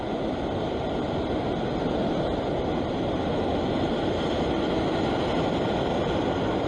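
Sea surf washing over a rock ledge: a steady rush of breaking waves and foaming water that grows a little louder partway through.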